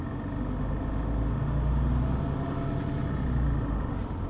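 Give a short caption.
Mercedes-Benz Citaro G C2 articulated city bus idling, its engine running steadily.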